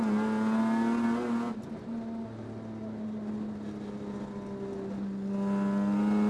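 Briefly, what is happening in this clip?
VAZ (Lada) drift car's engine heard from inside the cabin, driven hard.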